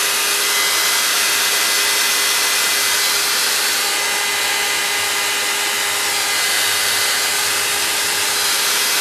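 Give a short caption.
Small handheld hair dryer switched on and running.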